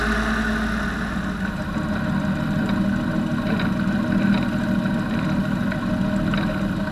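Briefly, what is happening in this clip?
Light aircraft's piston engine and propeller running at low taxi power, heard from a wing-mounted camera: a steady drone with some wind noise.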